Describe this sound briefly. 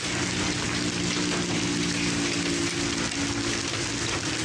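Hailstorm: hailstones pelting hard ground, a dense patter with many sharp individual clicks.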